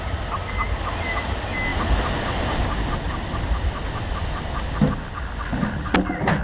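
Strong wind gusting through tree foliage and buffeting the microphone with a low rumble, with a faint thin whistle over it. A faint tone pulses about four times a second, and a couple of sharp knocks sound about five and a half seconds in.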